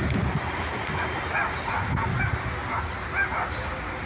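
A dog barking faintly in a run of short, repeated barks. A single sharp thump a little after two seconds in is the loudest sound.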